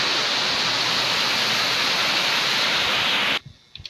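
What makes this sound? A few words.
hiss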